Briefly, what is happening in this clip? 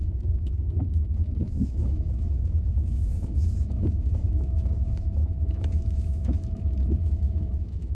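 Car driving on a gravel road: a steady low rumble of engine and tyres, with scattered clicks of loose stones and a faint whine that comes and goes.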